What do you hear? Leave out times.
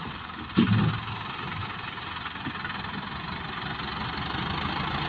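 Massey Ferguson tractor's diesel engine running as its front blade pushes sand.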